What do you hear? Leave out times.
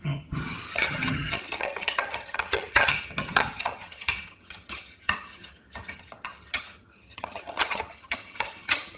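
Irregular clicks, taps and rubbing as hands work a spark plug cap and cover into place around the ignition coils on a Yamaha Virago.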